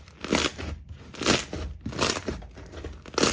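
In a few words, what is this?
slime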